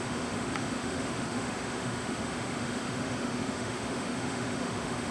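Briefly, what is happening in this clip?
Steady hum and hiss of a commercial kitchen's ventilation fan running at a constant level.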